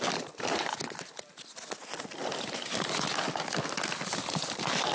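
An excited dog's claws clicking and scrabbling quickly on a hard floor, in irregular rapid taps that get busier about halfway through.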